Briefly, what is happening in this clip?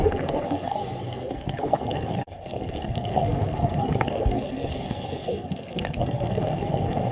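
Muffled underwater sound of scuba breathing.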